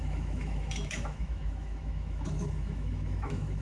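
Heavy diesel engine idling steadily, with a few sharp metallic clinks as lifting hooks, chain and a shackle are handled. The loudest clink comes about a second in.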